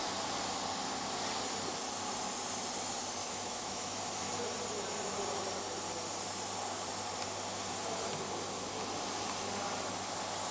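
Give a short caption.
Steady, loud workshop machine noise: a continuous whir with a low hum underneath, unchanging throughout, around a running semi-automatic flat labeling machine.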